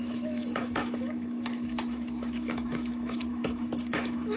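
Wooden spoon stirring stiff cookie dough in a plastic mixing bowl: a dry scraping with irregular knocks of the spoon against the bowl, about one a second. A steady low hum runs underneath.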